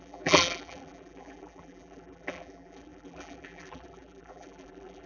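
Kitchen handling sounds: one loud knock about half a second in, a sharper click a couple of seconds later and a few faint clicks near the end, over a low steady background.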